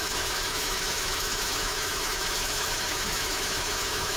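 Steady kitchen noise: an even hiss with a low mechanical hum, from food cooking in a pan and a kitchen appliance running, with no distinct knocks or clatters.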